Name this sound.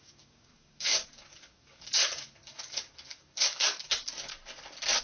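plastic sleeve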